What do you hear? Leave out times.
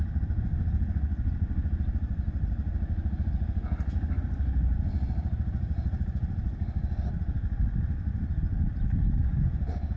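Motorcycle riding along, its engine running under a heavy low rumble of wind on the camera's microphone.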